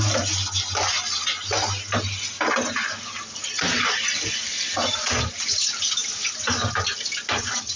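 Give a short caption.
Water running from a kitchen tap and splashing in the sink, unevenly, with many short knocks and clatters from washing up.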